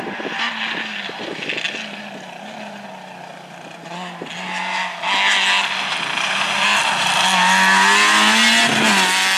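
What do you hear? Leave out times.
Engines of small hatchback rally cars, among them a Citroën Saxo and a Renault Clio, revving hard as they pass one after another, the pitch climbing and dropping with each gear change and lift-off. Past the two-thirds mark it falls to a quieter, more distant car.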